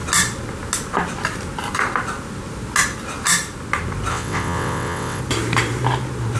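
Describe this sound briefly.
Steel blade of a Black & Decker electric handsaw clicking and clinking against the saw's blade clamp and plastic housing as it is handled: about ten irregular sharp clicks, a few of them louder, over a faint low hum.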